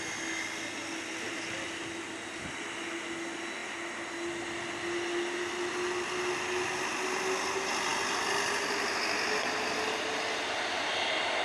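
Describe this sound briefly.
Jet engines of a Turkish Airlines twin-engine wide-body airliner spooling up on the runway for takeoff.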